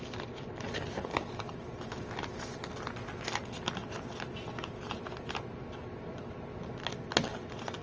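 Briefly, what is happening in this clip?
Cellophane bag crinkling faintly as it is handled and cut with small scissors: scattered crackles and snips.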